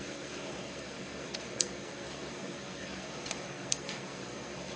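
A few light clicks and snaps of rubber loom bands being worked over the pegs of a small plastic loom with a hook: one at about two seconds in, then two close together near four seconds. A steady low hum runs underneath.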